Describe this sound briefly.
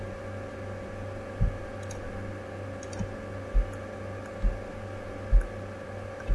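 Computer mouse clicking a few times at irregular intervals, with soft low thumps, over a steady low hum.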